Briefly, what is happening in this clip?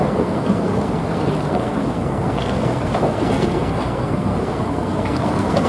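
Steady low drone and rumble of a passing container ship under way, with wind noise on the microphone.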